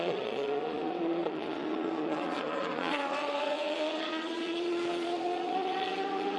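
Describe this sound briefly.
Race car engines accelerating away, the pitch climbing steadily and dropping abruptly several times as they shift up through the gears.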